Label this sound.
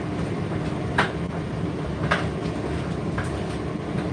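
tumble dryer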